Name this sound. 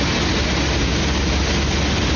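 vehicle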